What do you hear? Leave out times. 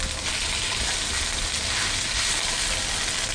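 Skin-on salmon fillets sizzling in a hot oiled cast iron skillet.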